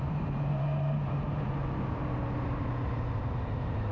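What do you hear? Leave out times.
Motorcycle engine running under way over a steady rushing noise.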